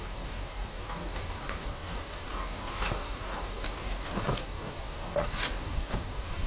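Scattered dry clicks and knocks of branches and twigs being handled and set down, several in the second half, over a steady background hiss.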